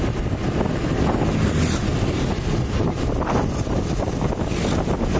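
Steady rush of wind buffeting the microphone of a motor scooter riding along a street, with the scooter's engine and road noise mixed in underneath.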